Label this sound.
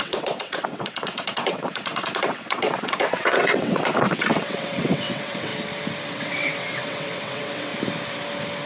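hand tool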